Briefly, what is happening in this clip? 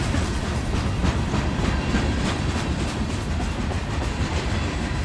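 Freight train's loaded centerbeam lumber flatcars rolling past: a steady rumble of steel wheels on rail, with repeated clicks as the wheels cross the rail joints.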